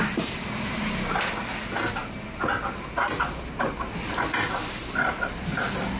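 Short, irregular rustles and scuffs, about one a second, as a large red ball-gown skirt is spread out and smoothed by hand on the floor.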